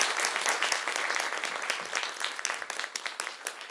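Audience applauding with many hands clapping, loudest at the start and gradually thinning out.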